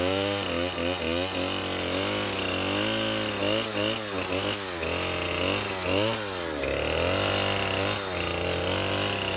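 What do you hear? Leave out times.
Stihl two-stroke chainsaw cutting into a tree trunk.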